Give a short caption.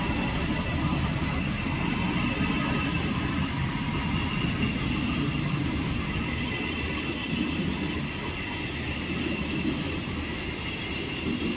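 Freight wagons loaded with steel rolling steadily past on the rails behind a Class 66 diesel locomotive: a continuous rumble with a thin, steady high whine over it, easing slightly as the train draws away.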